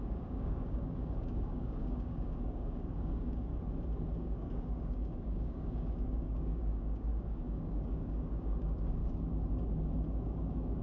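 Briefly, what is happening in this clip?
Car cruising at expressway speed: steady tyre and road noise with a low engine drone underneath.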